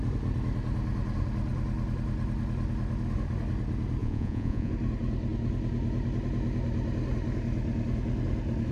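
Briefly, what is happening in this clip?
Honda CBR900RR Fireblade's inline-four engine idling steadily.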